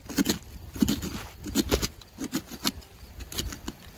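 Plastic pumpkin-carving scoop scraping inside a pumpkin, loosening the stringy pulp and seeds: a run of irregular scratchy scrapes and small clicks.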